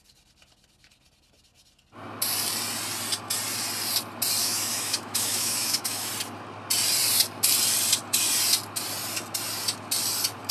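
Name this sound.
paint spray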